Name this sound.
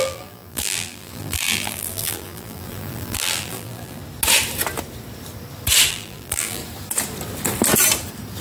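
hand tool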